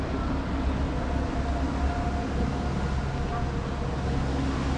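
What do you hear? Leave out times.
Steady low hum of vehicle engines in city street traffic, with a few faint steady tones over it.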